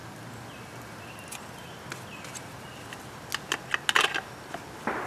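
Handling noise as a cord is worked by hand: a quick cluster of sharp clicks and rustles about four seconds in, and a short rustle near the end. Behind it a bird repeats a faint, short falling chirp about once a second.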